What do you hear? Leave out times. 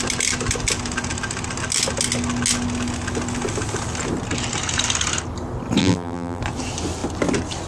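Plastic toys clicking, tapping and clattering against each other and the hard plastic kiddie pool as they are handled.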